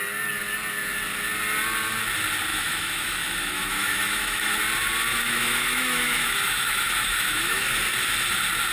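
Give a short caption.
Snowmobile engine accelerating from a slow start.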